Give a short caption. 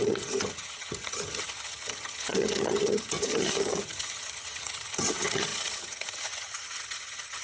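Metal spoon stirring and scraping spinach rice around a stainless steel pan on the heat.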